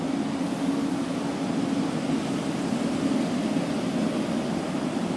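Steady low rumble of an underground subway station platform, even and unchanging throughout.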